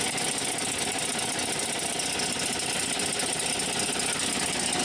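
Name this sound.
diesel engine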